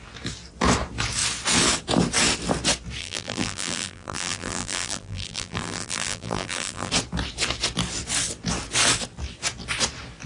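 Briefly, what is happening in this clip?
Hands pressing and rolling soft brioche dough into a log on a granite countertop: quiet, quick rubbing and patting.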